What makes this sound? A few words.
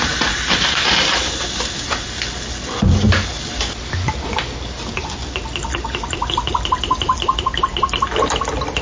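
soda fizz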